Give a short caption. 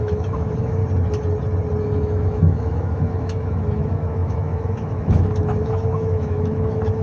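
John Deere 1910G forwarder running steadily under crane work, heard from inside the cab: a low engine rumble with a constant whine on top. A few light knocks come as the grapple handles logs.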